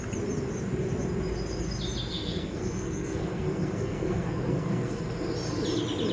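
Outdoor ambience of birds chirping, with a short rapid trill about two seconds in and another near the end, over a steady low background hum.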